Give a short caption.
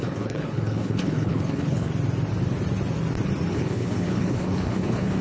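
Construction-site background.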